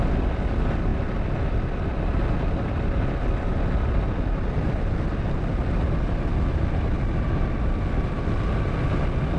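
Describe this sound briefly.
Motorcycle riding along at a steady speed, its engine running evenly under a heavy, steady rumble of wind on the microphone.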